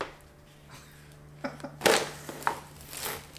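A cardboard shoebox being opened and its plastic-wrapped contents handled: the lid knocking and sliding, with bursts of plastic crinkling. A handful of sharp handling noises, the loudest about one and a half seconds in.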